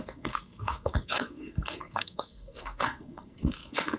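Close-miked chewing of a gummy candy: wet, sticky mouth clicks and smacks come irregularly, several a second.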